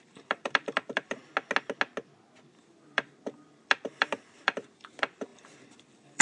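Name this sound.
clicks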